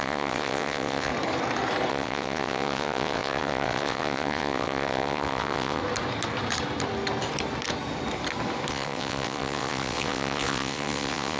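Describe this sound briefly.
Large-scale model train running on the layout's track.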